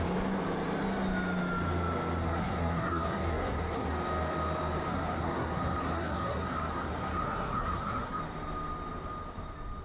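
Class 158 diesel multiple unit pulling out of the platform. Its diesel engine runs with a steady, evenly pulsing throb under a high whine that slowly falls in pitch, and it all fades away as the train draws off near the end.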